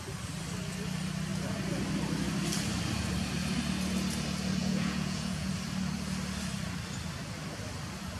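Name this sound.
engine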